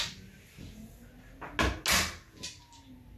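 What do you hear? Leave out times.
Several short, sharp clacks of dice and a wooden dice stick on a felt-covered craps table as the dice are gathered and thrown.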